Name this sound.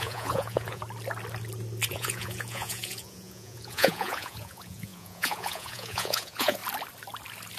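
fish splashing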